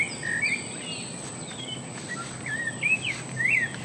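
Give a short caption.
Many birds chirping and calling together in the trees, a dense run of short, quick chirps throughout, over a steady high-pitched tone.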